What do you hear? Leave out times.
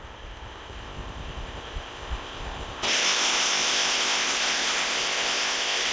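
Wind buffeting the microphone.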